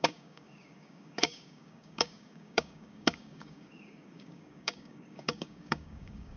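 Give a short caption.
Axe chopping wood.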